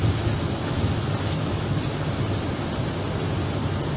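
Cabin noise of an Airbus airliner taxiing: a steady low rumble from the idling engines and the rolling aircraft, with an even hiss above it.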